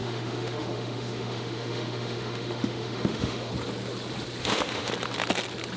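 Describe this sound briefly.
Steady rushing of aquarium filtration with a constant low hum.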